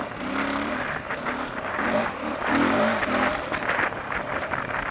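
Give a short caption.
2009 KTM 530 single-cylinder four-stroke enduro engine ridden on a dirt trail, revving up and down repeatedly as the throttle opens and closes.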